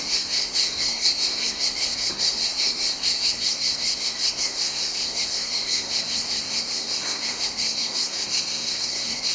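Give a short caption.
Cicadas singing: a steady, high, shrill buzz with a fast, even pulsing throb.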